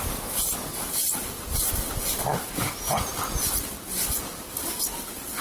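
Footsteps crunching in snow, a short crunch about every half-second as a person and dog walk.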